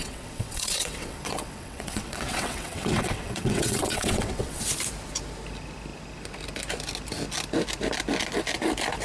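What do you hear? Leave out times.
Scissors snipping through a thin clear plastic pocket in many short, irregular cuts, mixed with the crinkle and rustle of the plastic sheet being turned and handled.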